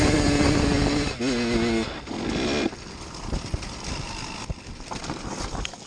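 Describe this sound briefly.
Kawasaki KX100 two-stroke dirt bike engine running at speed, heard from on board.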